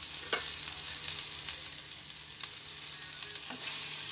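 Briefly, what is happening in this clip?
Sliced pork frying with onions and garlic in a pan, sizzling steadily.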